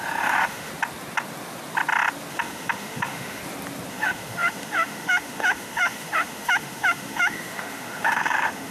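Slate pot turkey call worked with a striker, imitating a hen wild turkey: a few sharp clucks and short scratchy notes, then from about four seconds in a run of about ten evenly spaced yelps, about three a second, and one more rasp near the end. The call is a soft one.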